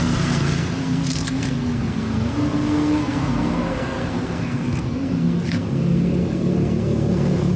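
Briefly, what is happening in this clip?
A motor vehicle's engine running.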